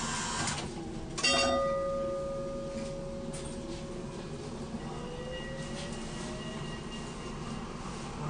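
BN GTL8 tram: a single bell-like ring about one and a half seconds in, dying away over several seconds, over a steady low rumble. Near the end a faint whine rises in pitch as the tram's drive starts to pull.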